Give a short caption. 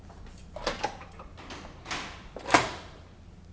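Footsteps and scattered small clicks.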